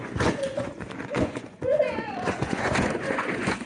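Toddlers' babbling voices, with a few sharp clicks and rustles of a plastic toy bag being opened.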